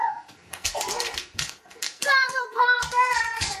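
Bubble wrap popping in quick, irregular snaps under a child's running feet. From about halfway through, a child's high voice sings out over the pops.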